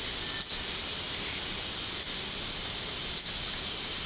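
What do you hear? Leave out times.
Outdoor ambience: a steady high-pitched insect drone.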